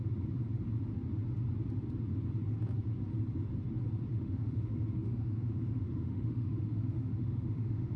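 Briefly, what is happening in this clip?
Jet airliner cabin noise during descent: a steady, loud low rumble of engine and airflow noise heard inside the cabin from a window seat over the wing.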